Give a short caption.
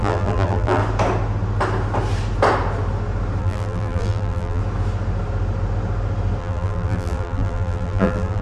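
A manual pallet jack being hauled across a semi trailer's floor under a heavy pallet of batteries, about 3,000 pounds. Its wheels rattle and clank.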